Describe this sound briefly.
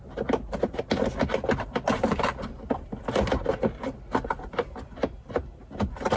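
Handling noise from fitting a new heater blower resistor into a VW Transporter T5's blower housing by hand: scattered plastic clicks, taps and rustling.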